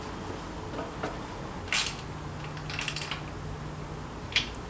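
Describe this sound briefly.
Light hand work on a motorcycle.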